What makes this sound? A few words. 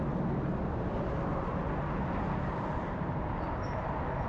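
traffic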